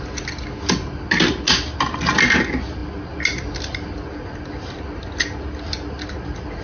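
Scattered soft clicks and light knocks of small die-cast toy cars being handled and turned over in the fingers, a few louder clicks in the first half.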